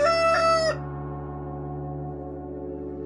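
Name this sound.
rooster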